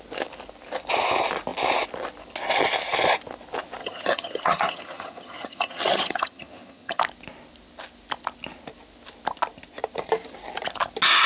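Close-up eating sounds from Buldak stir-fried noodles with fried gimmari: crunchy bites and slurps of noodles, two loud bursts in the first few seconds, then quieter chewing with small mouth clicks, and another slurp near the end.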